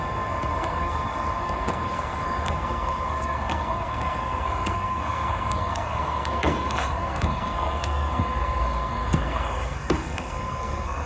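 Cordless heat gun running steadily, its fan motor giving a constant whine as it blows hot air onto the vinyl wrap. A few sharp clicks break in, the loudest about six and a half seconds in.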